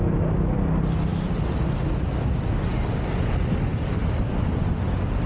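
Steady low rumbling noise, with wind buffeting the microphone; a low engine-like hum shows in the first second or so and then fades into the noise.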